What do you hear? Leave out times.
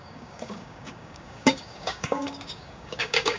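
Metal camping gear being handled, clinking and knocking together.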